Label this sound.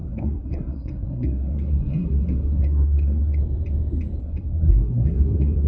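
car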